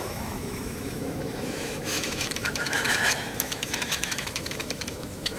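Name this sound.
gas torch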